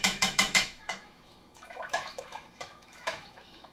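Wire whisk clinking against the side of a stainless steel pot while yogurt starter is whisked into warm milk. Quick strokes come about seven a second for the first second, then scattered lighter clinks and taps.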